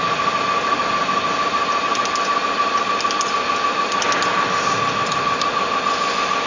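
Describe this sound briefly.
BHJ 300W laser welding machine running: a steady mechanical drone with a high steady whine, with faint irregular ticks as it spot-welds a stainless steel channel letter seam.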